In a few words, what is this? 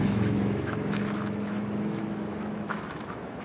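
vehicle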